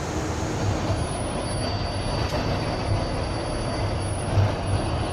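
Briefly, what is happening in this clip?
Steady engine and airflow noise inside a KC-135 Stratotanker.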